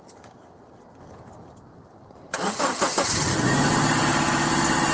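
The 1999 Subaru Forester's EJ25 flat-four engine starting suddenly about two and a half seconds in, its note rising briefly, then settling into a steady idle.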